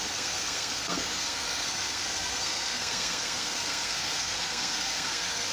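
Spice masala, fried onion with garlic and ginger paste, ground spices and a little added water, sizzling and bubbling steadily in a non-stick frying pan while it cooks down. One faint short sound stands out about a second in.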